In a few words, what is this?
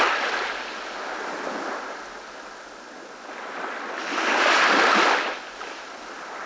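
ocean waves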